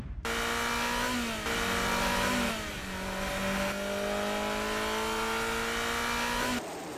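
Race car engine accelerating hard through the gears, its pitch climbing and dropping sharply at each upshift, twice in quick succession and then one long climb. It cuts off suddenly about six and a half seconds in.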